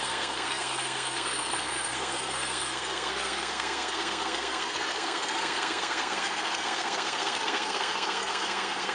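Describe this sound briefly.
Model steam locomotives and their cars running around a model railway layout: a steady whirring rumble of motors and wheels on the track.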